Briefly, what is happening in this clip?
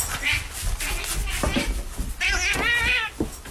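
Ginger cat meowing repeatedly to be fed.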